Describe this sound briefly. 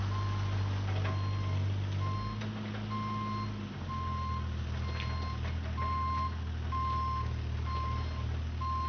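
Bobcat E32 mini excavator tracking.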